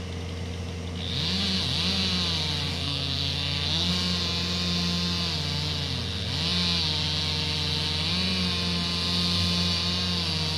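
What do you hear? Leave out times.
Two-stroke chainsaw cutting through a log, its engine pitch rising and falling under load.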